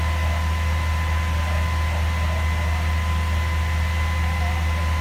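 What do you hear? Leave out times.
Fire engine's engine running steadily: a constant low drone with a faint steady whine above it.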